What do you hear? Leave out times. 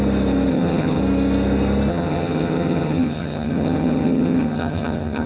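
1997 Lexus LX450's inline-six engine pulling at crawling speed up a steep dirt bank.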